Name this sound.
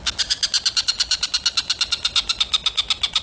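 dollarbird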